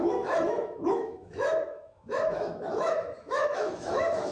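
Dog barking rapidly and repeatedly, about two to three barks a second, with a short break about two seconds in.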